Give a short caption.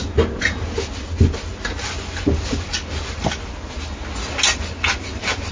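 Lengths of copper pipe and hand tools being handled on a workbench: scattered clinks and knocks of metal with some rubbing and scraping, irregular throughout.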